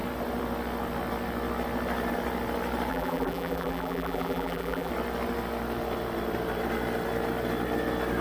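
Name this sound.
paramotor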